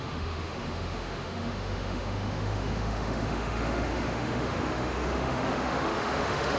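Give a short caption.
Class 117 first-generation diesel multiple unit at a station, its wheels running on the rails and its underfloor diesel engines droning.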